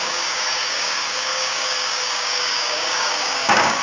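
A steady hiss with a faint hum, then, about three and a half seconds in, one sharp metallic clack as the swing-handle latch of a metal electrical cabinet door is pulled open.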